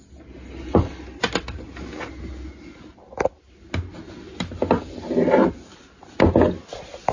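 Power cord and its plug handled on a desk: irregular clicks and knocks with soft rubbing between them, the sharpest two about two-thirds of the way through and near the end.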